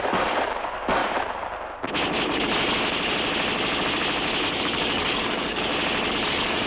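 Gunfire in a jungle firefight: a few separate shots and short bursts, then a long stretch of continuous automatic fire that cuts off suddenly near the end.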